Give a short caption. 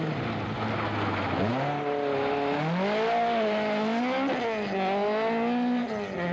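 Rally car engine revving hard on a sprint stage. Its pitch climbs and drops again and again as the driver works the throttle and gears.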